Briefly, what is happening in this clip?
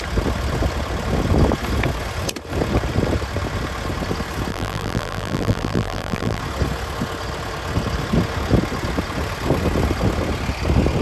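Mahindra Arjun 605 DI tractor's diesel engine running steadily as it pulls a seed planter through the field.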